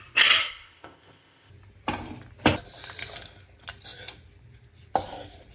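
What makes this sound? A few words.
cooking pot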